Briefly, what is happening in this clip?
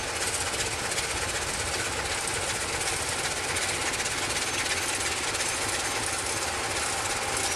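Electroputere LDE 060-DA diesel-electric locomotive's Sulzer 12LDA28 twelve-cylinder diesel engine running under load as it slowly hauls a heavy loaded coal train while shunting.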